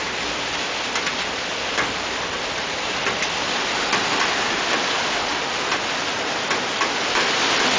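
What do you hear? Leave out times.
Heavy downpour: a steady hiss of rain that grows louder as it goes.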